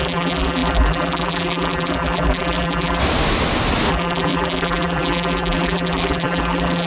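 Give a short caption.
Steady rush of a mountain stream's flowing water.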